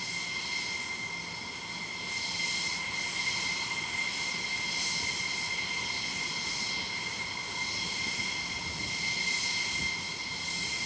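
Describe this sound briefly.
Jet aircraft engines running steadily: an unchanging high turbine whine over a rumble, with no rise or fall in pitch.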